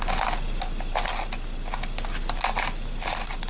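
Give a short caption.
Plastic face-turning octahedron puzzle being twisted by hand: a rapid, irregular run of clicks and clacks as its layers are turned over and over.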